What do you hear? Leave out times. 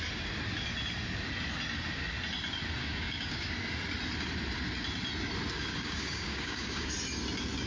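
Coal hopper cars of a CSX freight train rolling past at a grade crossing, with a steady rumble and the clickety-clack of wheels over the rail joints.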